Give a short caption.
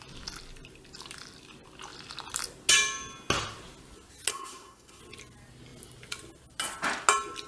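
A metal spoon clinking and scraping in a stainless steel bowl of chickpeas and water.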